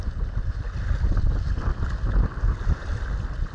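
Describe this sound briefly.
Gusty wind buffeting the microphone, rising and falling in strength, with choppy water lapping and splashing against a kayak hull.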